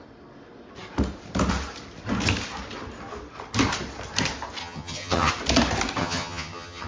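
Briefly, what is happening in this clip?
Great Pyrenees and golden retriever play-fighting: claws clicking and scrabbling on a hardwood floor in dense flurries, with dog panting and short play vocal noises, and two brief lulls along the way.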